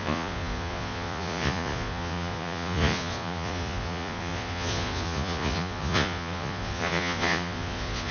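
Paper rustling and crackling as a folded slip of paper is handled and opened close to a lectern microphone, in a few short scattered crackles over quiet room tone.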